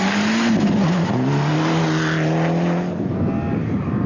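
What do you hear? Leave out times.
Rally car engines at full throttle, the revs climbing and dropping through gear changes as a car passes.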